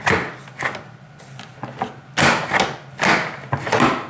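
Hard plastic clicks and knocks as the parts of a Dyson DC37 vacuum cleaner are fitted back together, in an irregular string of sharp strokes, the loudest a little past halfway.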